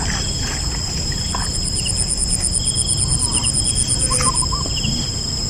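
Insects in the field trilling: two steady high-pitched drones throughout, joined about a second in by a faster pulsing chirp of about eight pulses a second, which stops a little before the end.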